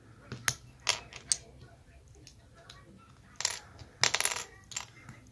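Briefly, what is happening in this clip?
Plastic Lego bricks and plates clicking as they are pressed together and loose pieces clattering as they are picked from the pile: a string of sharp clicks.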